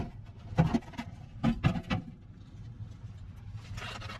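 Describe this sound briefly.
Irregular metallic clanks, knocks and scraping as hand tools work the rusted exhaust bolts and muffler of a Chevy Trailblazer.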